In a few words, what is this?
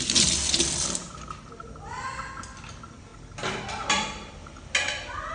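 kitchen tap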